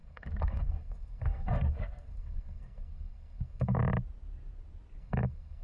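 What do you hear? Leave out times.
Muffled underwater noise from a submerged camera: water moving, a low rumble and irregular knocks and bumps.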